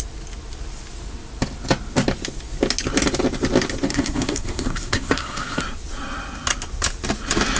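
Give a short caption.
Scattered sharp clicks, taps and scrapes of small metal screws and a metal power-supply mounting plate being handled as the screws are put in and tightened.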